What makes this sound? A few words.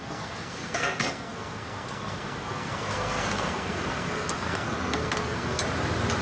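dishes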